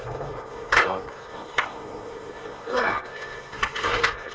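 A sharp knock about a second in, then brief shouted voices and a quick cluster of knocks and clatter near the end, over a steady hiss.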